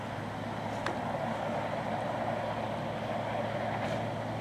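Snowplow truck approaching on a snow-covered road, its engine giving a steady low hum under a hiss that grows a little louder as it comes closer.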